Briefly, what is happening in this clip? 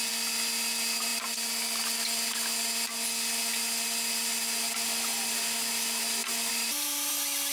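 Sped-up workshop sound.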